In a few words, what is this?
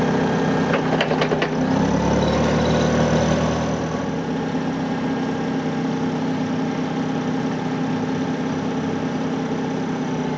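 forklift engine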